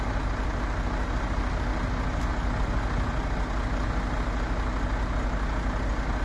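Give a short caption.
Heavy diesel engine idling steadily, a constant low hum that does not change.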